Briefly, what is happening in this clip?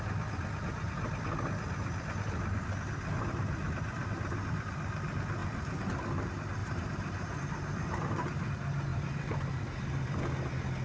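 A vehicle engine running steadily, heard from inside the cab while driving, with road noise.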